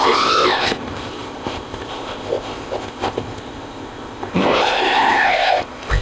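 The pop-top roof of a Volkswagen Westfalia camper van squealing twice as it is raised, each squeal about a second long and rising then falling in pitch, then a low thud near the end.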